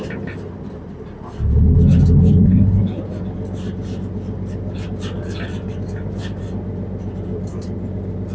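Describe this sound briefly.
Dump truck's diesel engine running steadily, heard from inside the cab as a low hum.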